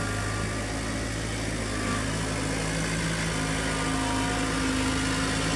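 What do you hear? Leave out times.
Kubota B3030 compact tractor's three-cylinder diesel engine running steadily while working the front loader in brush, its pitch shifting a few times with throttle and load.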